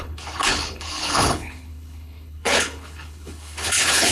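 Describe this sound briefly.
Handling knocks, clicks and clatter of a cordless drill and metal boiler fittings at the underside of a wall-hung combi boiler.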